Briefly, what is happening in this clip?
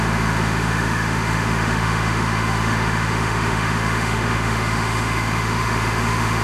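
Heavy machinery engine running steadily.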